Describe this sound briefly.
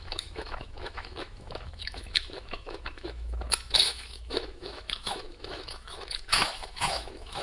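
Close-miked eating: a person biting and chewing, with many quick, crisp crunches in an irregular run. The food is leafy greens (Malabar spinach) and crispy fried fish.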